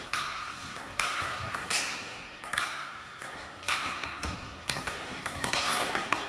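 Table tennis ball clicking against bats and the table, sharp hits every half second or so, each one echoing in a large sports hall.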